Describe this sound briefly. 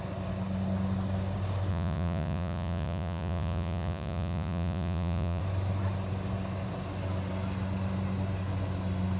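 Kubota DC70 Plus combine harvester's diesel engine and machinery running steadily under load as it cuts lodged, flattened rice.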